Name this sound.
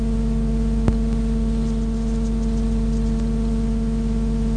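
electrical hum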